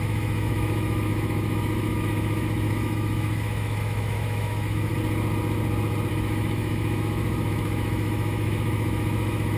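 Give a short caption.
Antonov An-2's nine-cylinder Shvetsov ASh-62 radial engine and propeller droning steadily in flight, heard from inside the cabin.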